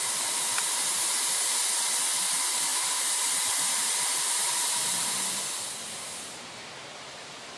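Loud, steady hiss of escaping steam that starts suddenly and eases off to a softer hiss about six seconds in.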